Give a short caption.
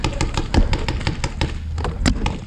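Paintball markers firing in rapid strings of sharp pops, mixed with shouting voices.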